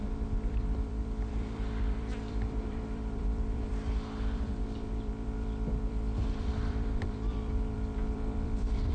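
A vehicle engine idling steadily, an even, unchanging hum.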